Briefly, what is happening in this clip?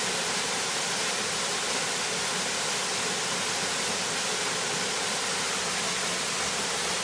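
Waterfall pouring over a rock ledge into a plunge pool: a steady, even rush of falling water.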